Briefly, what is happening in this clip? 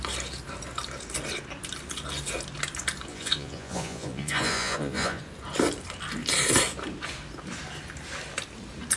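Close-up chewing and biting of braised pork trotter: irregular wet clicks and bites.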